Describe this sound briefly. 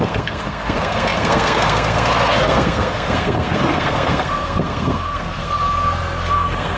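Case 90XT skid steer's four-cylinder turbo diesel engine running as the machine drives and turns, with the rough, uneven noise of travel.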